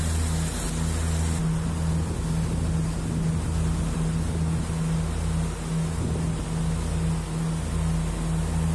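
Twin diesel engines of a Lagoon 42 catamaran running steadily under way, a low drone that swells and dips in a slow, regular throb, over the hiss of the churning wake. The hiss lessens about one and a half seconds in.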